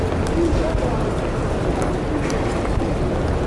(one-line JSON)
{"title": "munich, main station - train to augsburg", "date": "2011-05-13 12:52:00", "latitude": "48.14", "longitude": "11.56", "timezone": "Europe/Berlin"}